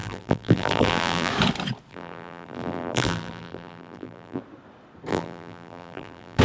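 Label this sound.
plastic tubs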